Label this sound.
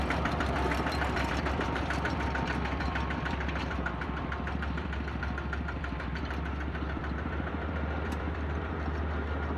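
walking tractor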